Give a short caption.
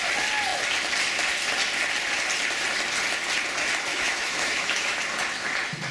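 Theatre audience applauding.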